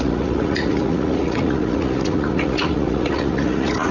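Chewing of a gummy vitamin, with a few small mouth clicks scattered through, over a steady low hum.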